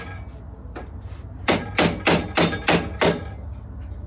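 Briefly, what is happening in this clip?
Small hammer tapping on a thin wooden lattice slat, knocking out old staples: about a dozen sharp knocks in short groups.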